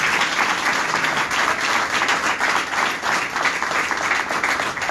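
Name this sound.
applause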